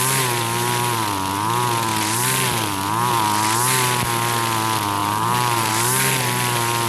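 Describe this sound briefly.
Husqvarna 542RBS 42 cc two-stroke backpack brush cutter running at high revs, spinning 2.4 mm square trimmer line through thick, tall grass.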